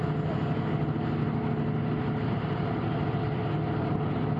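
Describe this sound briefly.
Steady drone of a fishing boat's engine running underway, with an even rushing hiss over it.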